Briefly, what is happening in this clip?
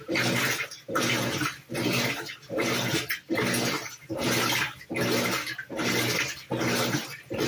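Whirlpool WTW4816 top-load washer in its rinse stage.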